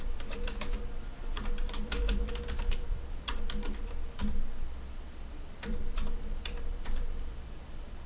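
Typing on a computer keyboard: quick, uneven runs of key clicks with short pauses between them, over a low hum.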